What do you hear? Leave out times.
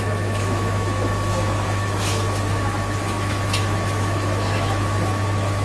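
Steady low electrical hum with a faint high whine from machinery at a butcher's counter, with a few light knocks and clicks from work at the counter.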